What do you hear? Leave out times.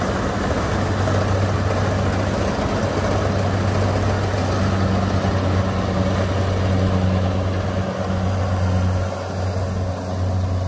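Kubota DC70 rice combine harvester running steadily while it cuts and threshes rice.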